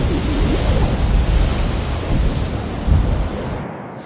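Wind buffeting an outdoor microphone: a loud, steady rushing noise with a deep rumble that cuts off abruptly just before the end.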